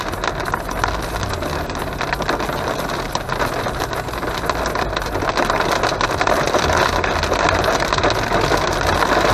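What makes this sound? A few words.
hail on car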